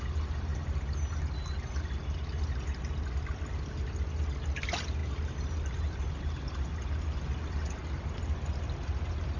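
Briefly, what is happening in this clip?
Water pouring and trickling steadily into a garden lily pond, with a low rumble underneath.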